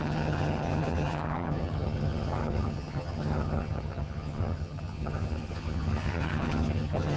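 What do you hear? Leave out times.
Mountain bike being ridden along a dirt forest trail: steady wind buffeting on the chest-mounted camera's microphone, with tyre roar and the bike rattling over the ground.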